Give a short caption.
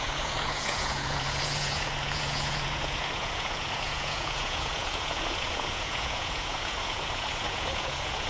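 Steady rushing of water from the pond's spray fountain, with a low hum that comes and goes.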